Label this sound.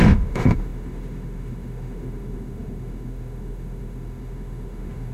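car door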